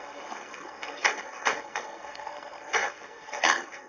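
A faint steady hiss, then about five brief, sharp clicks spread over the last three seconds, two of them close together near the end.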